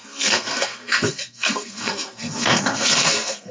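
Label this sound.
bin bag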